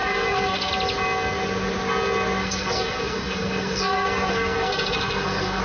Soundscapes > Other
AMB-Morning,Birds,ChurchBell-2025-08-02 07.31.28
Morning ambience with Church bell recorded in Ruille Sur Loir, France. Recorded on iPhone 14 pro internal microphone.